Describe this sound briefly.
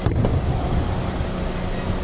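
Aerial firework shells bursting.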